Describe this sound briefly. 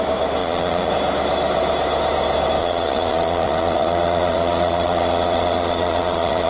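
A train running.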